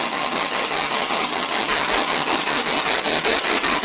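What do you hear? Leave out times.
Spirit box (ghost box radio) sweeping through stations.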